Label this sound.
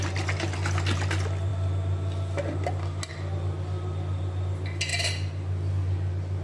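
jar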